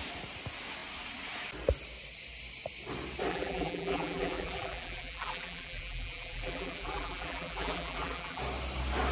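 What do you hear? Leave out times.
A steady high-pitched hiss, with faint low thumps and a few sharp knocks now and then.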